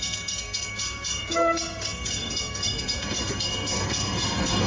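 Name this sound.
crossing bell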